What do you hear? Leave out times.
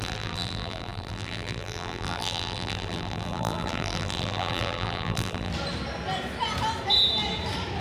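Echoing sports-hall sound of volleyball play on a hardwood court: scattered thuds of balls being hit and bouncing on the floor, brief high squeaks of sneakers, and players' voices calling and chatting.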